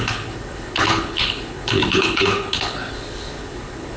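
Typing on a computer keyboard: short clusters of keystrokes, one of them a sharper, louder click about one and a half seconds in. The typing stops a little before three seconds in.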